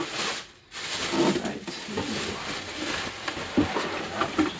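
Plastic bag and cardboard packaging rustling and crinkling as a sonar shuttle is pulled from its box: a continuous crackly rustle with a brief pause just before a second in.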